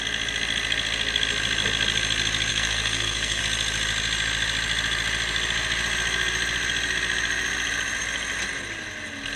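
Ursus C-360 tractor's three-cylinder diesel engine running steadily under load while pulling a seed drill through the soil. It dips slightly about nine seconds in and comes back up at the end.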